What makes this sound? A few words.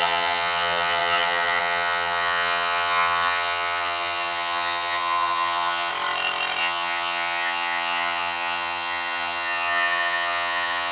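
air compressor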